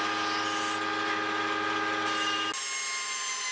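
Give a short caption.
A compact trim router whines at high speed as it cuts into a thick wooden slab, its pitch dipping slightly now and then under load.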